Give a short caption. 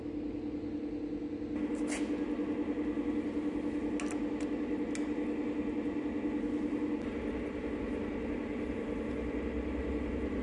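Sir Meccanica WS2 portable line boring machine's drive running with a steady hum.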